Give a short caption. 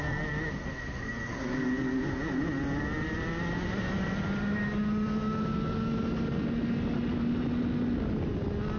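Racing kart's engine heard from on board.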